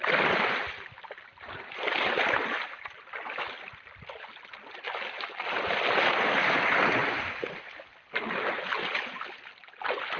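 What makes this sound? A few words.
fish splashing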